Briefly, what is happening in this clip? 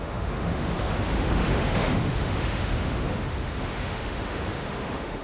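Ocean surf breaking on a sandy shore, with wind.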